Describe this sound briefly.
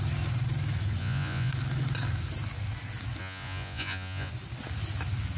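Eggs frying in a non-stick pan: a steady sizzle that slowly dies down. A metal spatula taps and scrapes against the pan about a dozen times as the eggs are cut and turned.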